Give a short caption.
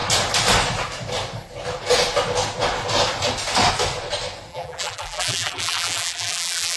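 Sizzix Big Shot die-cutting machine being hand-cranked, with steady grinding and frequent clicks as the cutting plates pass through the rollers.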